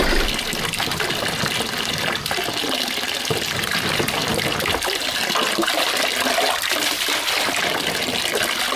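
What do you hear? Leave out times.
Water running and splashing as fruit are washed in a woven bamboo basket set in a plastic basin, with water poured over them from a plastic dipper.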